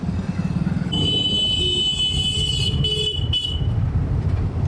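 A vehicle horn sounds one long, high-pitched blast starting about half a second in and lasting nearly three seconds, over the steady low rumble of road traffic engines.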